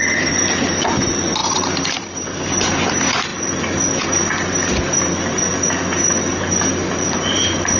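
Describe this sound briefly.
Handling of a nylon multi-tool sheath: fabric rustling and several sharp clicks.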